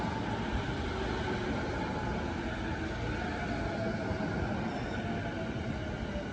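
JR E233-1000 series electric commuter train rolling slowly past the platform: steady rumble of wheels on rail, with the whine of its traction motors sliding in pitch.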